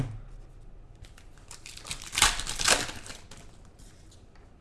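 Crinkling and rustling from a stack of trading cards being handled and flipped through, with a louder swell of rustling about two and a half seconds in.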